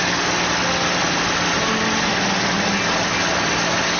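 P-51 Mustang's Packard Merlin V-12 engine running steadily in cruise flight, heard from inside the cockpit as a loud, even drone mixed with airstream rush.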